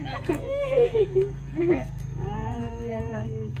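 People's voices laughing and exclaiming, then one long, level drawn-out vocal call about two and a half seconds in.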